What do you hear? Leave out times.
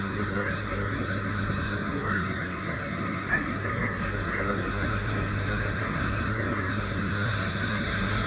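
Steady low hum of idling diesel fire apparatus engines, continuous and even in level.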